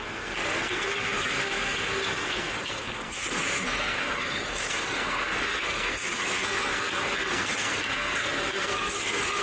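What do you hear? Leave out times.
Palletizing robot arm and roller conveyor running, giving a steady clattering mechanical noise with a faint whine that comes and goes several times.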